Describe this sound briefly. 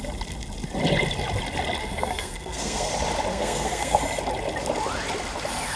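Scuba exhaust bubbles and regulator breathing noise heard underwater through a camera housing.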